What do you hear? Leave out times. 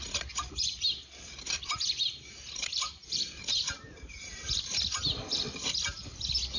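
Hand sheep shears snipping through a sheep's fleece in repeated sharp clicks, with small birds chirping throughout.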